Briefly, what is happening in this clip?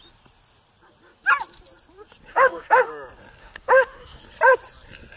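Dutch Shepherd barking at the helper in protection work.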